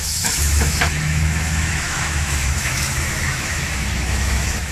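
A metal spatula clicking against a steel flat-top griddle a few times in the first second, over a steady low rumble.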